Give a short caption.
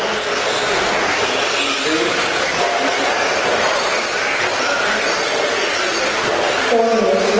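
Electric R/C stadium trucks racing on an indoor dirt track: a steady wash of motor and tyre noise in a large hall, with no break in it.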